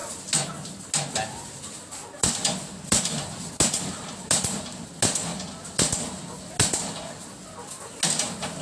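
Hammer blows: a few lighter knocks, then a steady run of about seven hard strikes a little under a second apart, each with a short ring.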